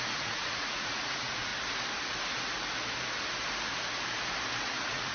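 Heavy tropical rainstorm: a steady hiss of downpour, with a faint low hum underneath.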